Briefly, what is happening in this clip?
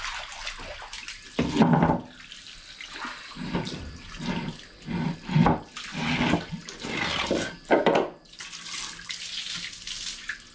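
Water from a garden hose spraying and splashing over a king cobra and onto a concrete floor, the flow rising and falling as the hose is moved.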